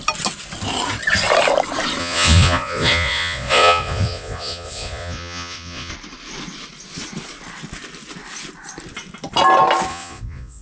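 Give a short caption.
Scattered clinks and knocks of pots and kitchen utensils, with a short animal call.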